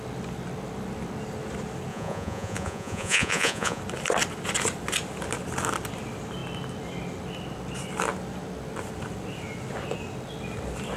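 Glossy paper pages of a CD booklet being handled and turned: a quick cluster of sharp crackles and snaps about three and a half to five and a half seconds in, then two single ones later, over a faint steady hum.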